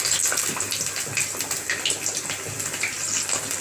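Urad dal vadai deep-frying in hot oil in a kadai: a steady sizzle with many small, irregular crackles and pops.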